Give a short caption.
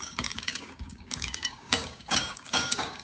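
Metal spoon stirring and scooping through a bowl of iced syrup, ice cubes clinking against the spoon and the bowl in quick irregular clicks, with some crunchy chewing of water chestnuts between.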